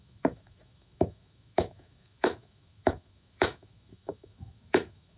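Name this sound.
pop fidget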